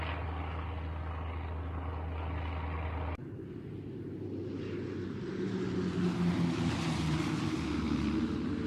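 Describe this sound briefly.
Single-engine propeller plane's piston engine running steadily.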